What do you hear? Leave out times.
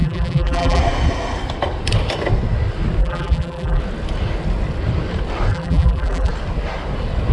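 Wind rumbling over the microphone of a camera on a moving road bike, mixed with tyre noise on the tarmac.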